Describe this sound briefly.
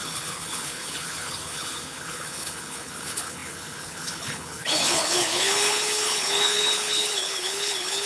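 A steady hiss of blowing air.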